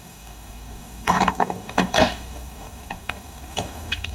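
Metal parts of a Tormach power drawbar's pneumatic cylinder clinking and knocking together as they are handled and fitted. There are several sharp knocks a little over a second in, the loudest about two seconds in, then a few lighter clicks.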